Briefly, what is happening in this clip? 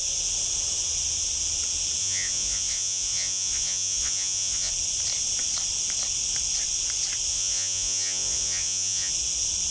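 Loud, steady, high-pitched insect chorus from a pine wood in summer.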